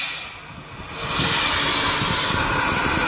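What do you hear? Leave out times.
Steam locomotive, the GWR 14xx class 0-4-2 tank engine No. 1450, hissing steam loudly and steadily.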